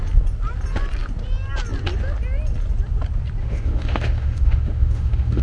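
Footsteps on a stony dirt trail: scattered scuffs and clicks of shoes on loose rock and gravel, over a steady low rumble.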